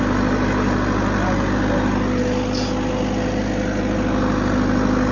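Tractor diesel engine running steadily as the tractor drives across sand.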